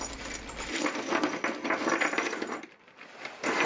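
Small laser-cut steel tabs clinking and sliding against each other as they are tipped out of a plastic bag onto a chipboard bench, with the bag rustling. There is a short lull about three seconds in, then more clinking as the tabs are spread out by hand.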